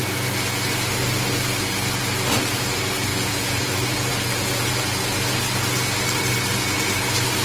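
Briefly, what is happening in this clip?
Chicken gravy simmering and sizzling in a pan over a steady low hum. There are a few sharp knocks of a utensil against the pan.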